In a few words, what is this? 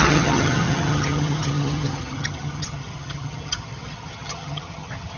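vehicle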